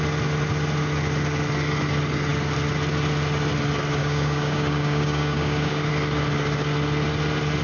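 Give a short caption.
Snowmobile engine running steadily at one speed, heard from the machine itself, with an even hiss of track and wind over it.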